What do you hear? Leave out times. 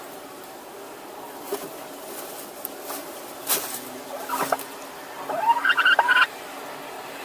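Two domestic hens shifting in a straw nest box.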